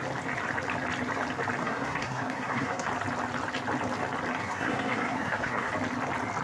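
Egg and potato curry gravy bubbling faintly at a simmer in a pot, a soft steady fizz of small bubbles.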